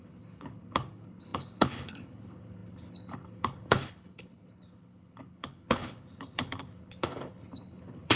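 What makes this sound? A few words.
metal parts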